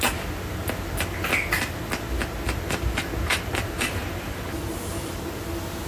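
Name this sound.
clicks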